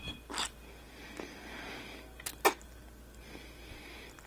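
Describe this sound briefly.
A person eating spaghetti face-first from the plate: messy chewing with irregular sharp smacks.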